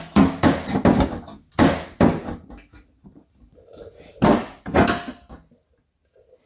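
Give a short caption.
Steel quarter panel being slid into position on the body and clamped: irregular knocks and clunks of sheet metal and clamps.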